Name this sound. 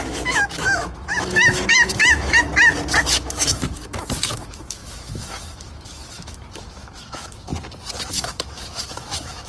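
puppy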